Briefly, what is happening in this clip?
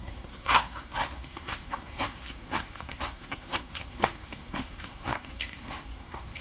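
Close-miked chewing of fish cake udon: a steady run of wet mouth clicks and squelches.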